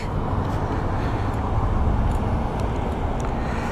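Steady low rumble of surrounding road traffic and open-air noise, with no engine note from the two-stroke motorcycle, which has stalled at idle.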